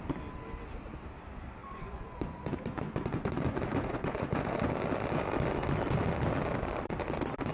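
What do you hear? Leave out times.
Aerial fireworks display: a dense, rapid crackling of many small pops throughout.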